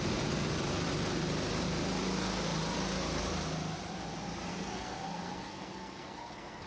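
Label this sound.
go-kart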